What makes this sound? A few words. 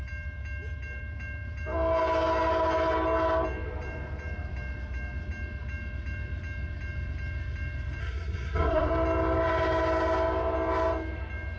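train horn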